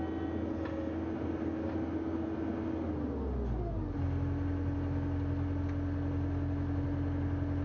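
John Deere 317 skid steer loader's diesel engine running at a steady speed. About three and a half seconds in, its pitch drops as the engine slows, and it then runs on steadily at the lower speed.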